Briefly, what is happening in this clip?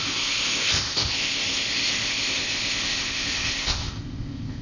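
Compressed air hissing from a compressor's tyre inflator into a fat bike inner tube, in bursts.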